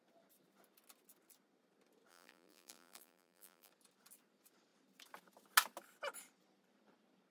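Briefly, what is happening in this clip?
Scattered clicks, taps and light rattles of hands refitting motorcycle engine-bay parts: connectors, hoses and the plastic airbox being pushed back into place.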